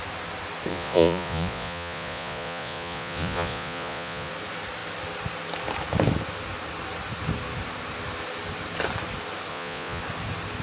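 Dry red dirt crumbled by hand into a plastic basin, close to a clip-on microphone: scattered crackles and crunches, the loudest about one and a half seconds in and another cluster a little before halfway, over a steady hiss.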